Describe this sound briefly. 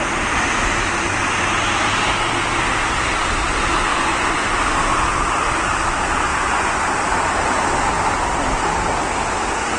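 Jet airliner engines running.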